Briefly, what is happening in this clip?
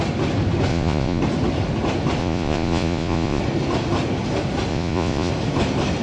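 Passenger trains passing on the rails, the wheels clacking steadily over the rail joints.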